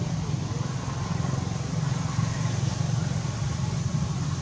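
A steady low rumble that holds at the same level throughout, with no distinct calls or knocks standing out.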